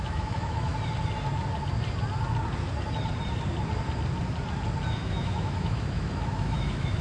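Outdoor forest ambience: a steady high buzz with scattered short chirps over a low background rumble.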